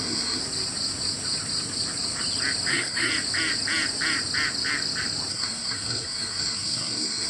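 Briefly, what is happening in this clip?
Insect chorus: a steady high-pitched drone with a fast pulse.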